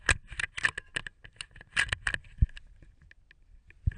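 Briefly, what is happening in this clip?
Handling noise from a rifle and its night-vision scope.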